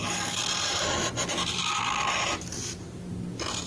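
Felt-tip Sharpie marker scratching across a wooden spoon as a face is drawn: a run of strokes for about two and a half seconds, then fainter strokes.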